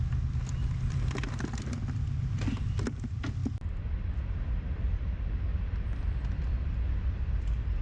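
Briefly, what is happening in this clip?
Steady low rumble of wind buffeting the microphone.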